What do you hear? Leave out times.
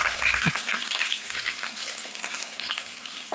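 Thick slices of sweet pumpkin sizzling in hot mustard oil in a frying pan, the sizzle swelling as more slices go in, with a few soft knocks.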